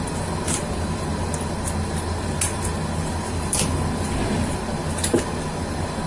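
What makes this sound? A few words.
celery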